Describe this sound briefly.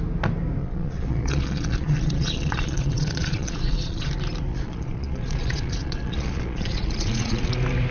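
Liquid poured in a thin, steady stream into a plastic tub already holding liquid, splashing and trickling with a few small clicks.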